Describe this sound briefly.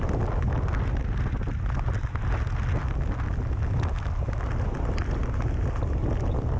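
Wind buffeting a rider's camera microphone while riding a road bike at race speed: a loud, steady low rumble with a rushing hiss over it.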